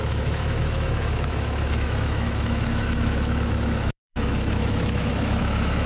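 Thaco Foland truck's diesel engine running steadily, with a brief drop to silence about three and a half seconds in.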